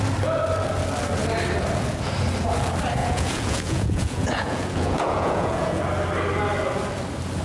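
A cricket ball thuds sharply two or three times in the middle, as it is bowled and pitches in indoor nets. Indistinct voices and a steady low hum run underneath.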